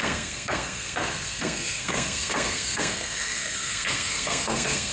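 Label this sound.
hammering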